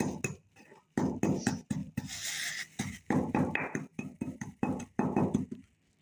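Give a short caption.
Pestle grinding and scraping a powder of sulphur and ammonium chloride around a mortar (kharal).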